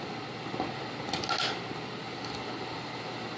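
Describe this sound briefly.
A dog gnawing on a hard nylon chew bone.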